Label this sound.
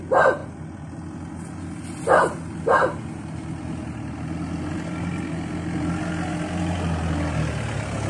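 car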